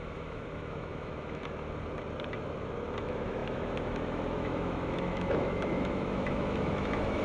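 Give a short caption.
Bajaj Pulsar NS200 single-cylinder engine pulling away hard through the gears.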